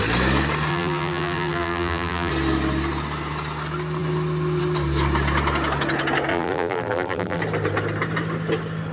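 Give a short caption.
Komatsu D20P crawler bulldozer's diesel engine running under load, with clanking and rattling from the tracks and stone.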